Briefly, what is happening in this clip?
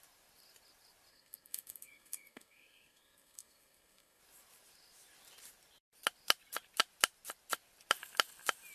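Cleaver chopping garlic on a wooden chopping block.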